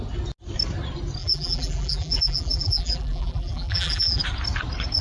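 Farmed crickets chirping in short, repeated high chirps, with a burst of scratchy rustling about four seconds in.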